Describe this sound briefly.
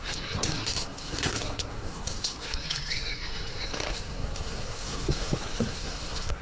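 A knife cutting through dried red chillies.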